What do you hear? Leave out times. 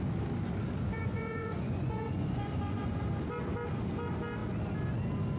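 Motorcycle engines running as touring motorcycles ride past.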